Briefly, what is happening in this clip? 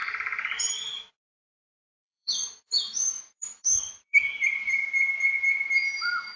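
Small birds chirping and trilling, several calls overlapping.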